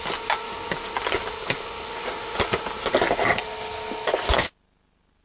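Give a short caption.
Handling noise of a handheld camcorder being moved about.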